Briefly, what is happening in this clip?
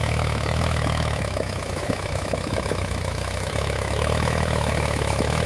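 Mahindra Yuvo 575 DI tractor's four-cylinder diesel engine running steadily while working a rotavator.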